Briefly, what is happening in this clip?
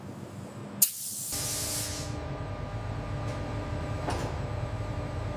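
Steady hissing spray over a low machine hum, with several sharp clicks or knocks spread through.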